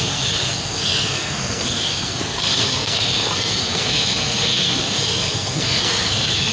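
Insects buzzing in a steady chorus, a hissing buzz that swells and fades in a regular beat about every two-thirds of a second.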